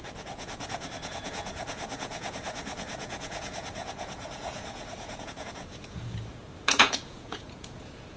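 Derwent Inktense pencil scratching on sketchbook paper in rapid, regular back-and-forth strokes as a colour swatch is filled in, stopping about five and a half seconds in. About a second later there is a sharp clack, the loudest sound, as the pencil is set down on the table.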